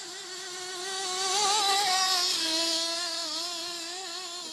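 Nitro engine of a two-speed XTM 1/8-scale RC buggy running at high revs with a wavering whine. It grows louder as the buggy passes close about two seconds in, then drops in pitch and fades as it moves away.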